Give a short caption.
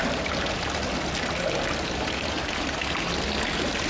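Water running and splashing steadily from a small stone courtyard fountain.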